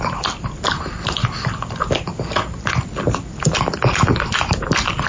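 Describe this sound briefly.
A pug chewing and smacking on hand-fed banana: a run of short, wet mouth clicks and smacks.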